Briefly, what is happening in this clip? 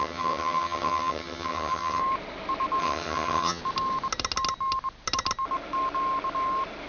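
Morse code signal: a single steady high beep keyed on and off in short and long pulses.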